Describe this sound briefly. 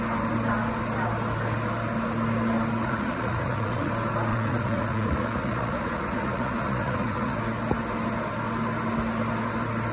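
New York City Subway L train standing at a terminal platform, its onboard electrical equipment and ventilation giving a steady low hum under a rushing noise.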